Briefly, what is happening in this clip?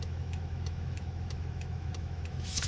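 BMW engine running at low revs, a steady low hum heard from inside the cabin while the self-parking system steers.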